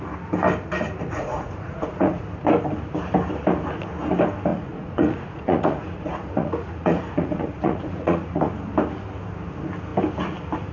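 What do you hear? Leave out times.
Wooden spatula scraping and knocking against a nonstick pan as thick milk-powder dough is stirred and pressed.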